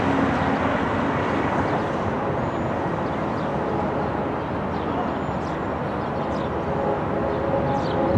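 Steady rumble of a distant diesel freight train approaching, heard over outdoor traffic noise. Faint steady tones come in over the last few seconds.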